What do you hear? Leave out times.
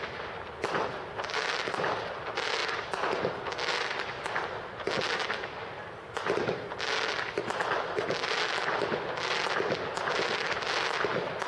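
Fireworks display.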